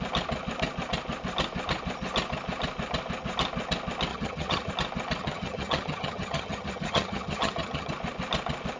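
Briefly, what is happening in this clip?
Wolseley WD8 stationary engine running steadily with a quick, even firing beat.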